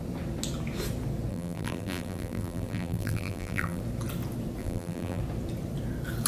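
A person chewing a mouthful of soup dumpling close to the microphone: scattered soft wet clicks and smacks over a steady low background hum.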